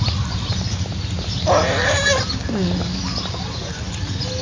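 A young pet macaque's short whining cry about two seconds in, followed by a brief quieter note falling in pitch.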